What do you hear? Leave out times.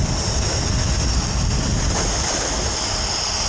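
Wind buffeting the microphone of a camera moving fast downhill, with the hiss and scrape of sliding over packed snow.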